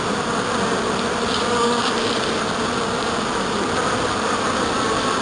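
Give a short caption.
Honeybees buzzing as they fly around and land at the hive entrances: a steady, wavering hum of many bees, with a few short ticks here and there.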